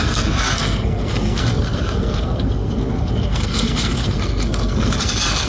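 A hamster digging and shifting about in a plastic tub of bathing sand: faint, crunchy rustling and scraping of the grains, with many small crackles.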